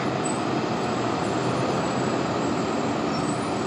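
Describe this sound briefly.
Steady street traffic noise.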